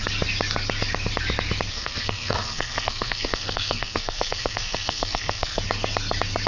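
Running water from aquarium equipment with a steady hum, over which comes a long run of fast, evenly spaced clicks, about five a second, one of them louder about two and a half seconds in.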